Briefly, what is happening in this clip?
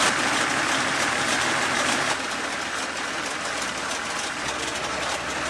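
Type 69-II tank's V12 diesel engine running just after start-up.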